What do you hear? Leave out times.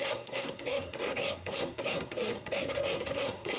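Hand files rasping on the steel of a socket wrench in repeated back-and-forth strokes, smoothing the square drive opening and the socket's pitted surfaces.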